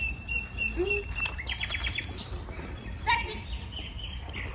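Small birds chirping and singing: one held high note, then quick high trills, over steady low outdoor background noise.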